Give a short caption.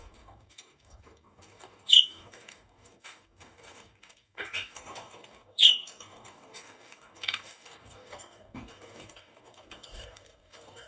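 Budgerigars in a wire cage making small clicking, scratching and pecking sounds with beaks and feet on millet spray and cage wire.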